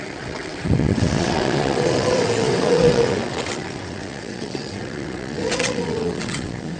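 A safari vehicle's engine running with a low, steady rumble, growing louder about half a second in. A brief wavering higher tone rides over it twice.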